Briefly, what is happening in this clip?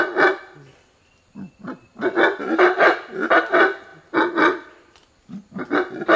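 Monkeys calling.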